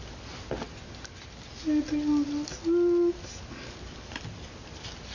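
A woman hums two short steady notes, the second a little higher and shorter, with a few faint handling clicks around them.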